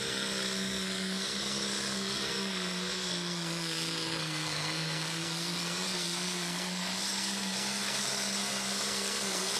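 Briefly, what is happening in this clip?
Turbocharged International 766 pulling tractor running at full throttle on a pull, dragging the weight-transfer sled.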